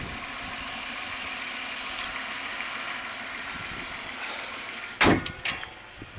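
Chrysler 3.3-litre V6 idling steadily under an open hood. About five seconds in, the hood is slammed shut with one loud bang, then comes a smaller knock, and the engine is much fainter afterwards.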